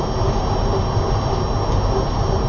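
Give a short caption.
Steady rumble and rattle inside the driver's cab of an electric locomotive running at speed along the track.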